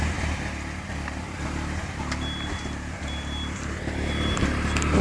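Nissan 200SX engine idling steadily: a low, even hum.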